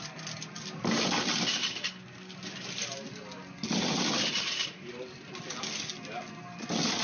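Heavy steel chains hung on a loaded deadlift barbell clanking and rattling as the bar is lifted and set down for repeated reps. There are three loud, jangling bursts about three seconds apart, each lasting about a second.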